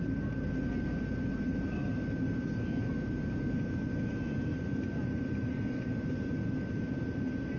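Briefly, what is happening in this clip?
Steady in-flight cabin noise inside a Boeing 737-700: the roar of its CFM56-7B turbofan engines and the air rushing past the fuselage, with a thin steady whine above it.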